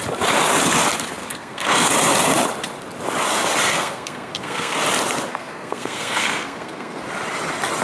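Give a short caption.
Ski edges scraping on snow as a slalom racer carves through the gates.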